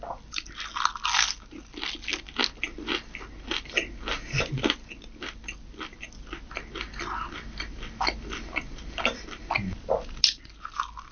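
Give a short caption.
Close-miked biting and chewing of crisp stuffed pastry: a dense run of sharp, crackling crunches and mouth sounds that goes on throughout.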